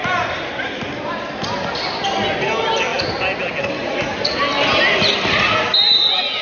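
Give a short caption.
Indoor basketball game: a basketball bouncing on the hardwood court, with short sneaker squeaks and indistinct crowd voices echoing in the gym.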